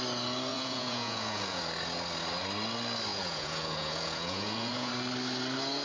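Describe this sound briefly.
Handheld cut-off saw cutting a concrete sidewalk.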